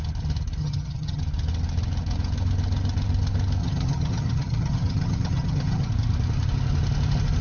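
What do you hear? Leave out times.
Daimler-Benz DB605 inverted V12 of a Messerschmitt Bf109G-2, heard from the cockpit, running at low power through the landing and the rollout on the ground.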